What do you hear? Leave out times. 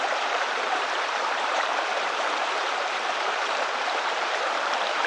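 Shallow stream babbling over rocks in a small riffle, a steady rushing of water.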